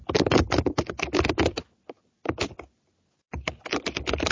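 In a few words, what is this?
computer keyboard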